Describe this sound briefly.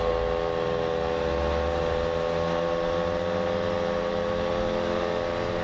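Mobylette moped's small two-stroke engine running under way.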